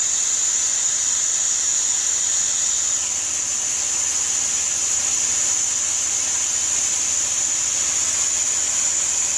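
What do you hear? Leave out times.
Mazak CNC lathe turning a steel ball screw: a steady machining noise with a continuous high-pitched whine over a low hum.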